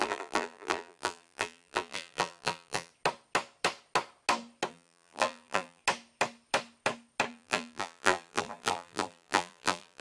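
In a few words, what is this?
bamboo chopping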